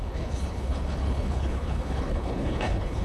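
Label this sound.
train horn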